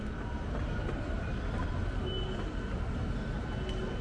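Steady low rumbling background noise, even throughout, with no distinct events.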